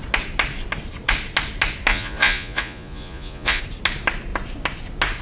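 Chalk writing on a blackboard: an irregular run of quick taps and short scratches, several a second.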